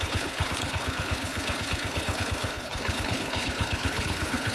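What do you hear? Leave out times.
Honda EX5 Dream's single-cylinder four-stroke engine idling with an even, steady beat.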